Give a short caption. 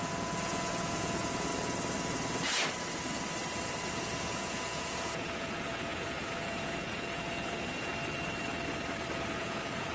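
Military helicopter in flight heard from on board: a steady rush of rotor and engine noise with a constant high turbine whine.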